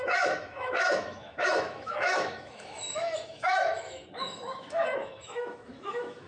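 A dog barking repeatedly: quick barks about every half second at first, then fewer and weaker ones toward the end.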